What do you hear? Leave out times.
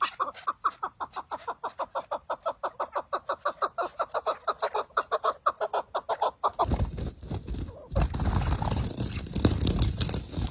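Chukar partridge calling.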